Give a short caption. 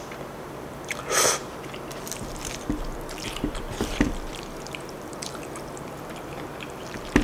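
Close-miked eating of kimchi bacon angel hair pasta: steady chewing with about half a dozen short slurps or bites of the noodles spread through.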